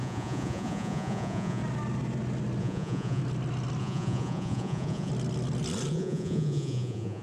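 Corvette Z06's LS7 V8 through a modified exhaust, running at a steady idle, then given one quick throttle blip about five and a half seconds in, its pitch rising and falling straight back before it settles.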